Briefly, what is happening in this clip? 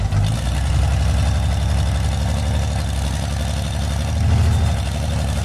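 Heavy diesel engines of a farm tractor and a mud-bogged Scania 113 truck running with an even, fast pulsing beat.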